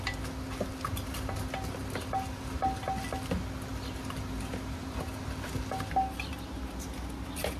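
Kitchen utensils clinking against dishes and bowls: a series of small ringing clinks and taps, with one sharper knock about seven seconds in, over a steady low hum.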